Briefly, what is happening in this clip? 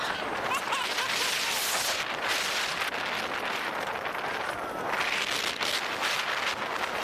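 Cheetah Hunt roller coaster ride heard from the front seat: a loud, steady rush of wind and train noise.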